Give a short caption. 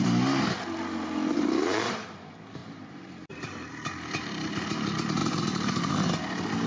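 1990 Kawasaki KX500's single-cylinder two-stroke engine, running through an FMF Gnarly pipe and Pro Circuit R-304 silencer, revving up hard and dropping back again and again as the bike is ridden over dirt jumps and wheelied. The sound breaks off suddenly several times between takes.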